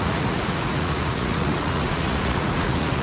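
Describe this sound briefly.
Muddy river running through whitewater rapids: a loud, steady rush of churning water.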